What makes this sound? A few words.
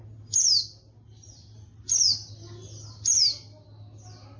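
white-eye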